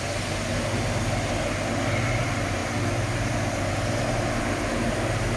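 Blast freezer running, its fans and refrigeration unit making a steady whirring with a low hum.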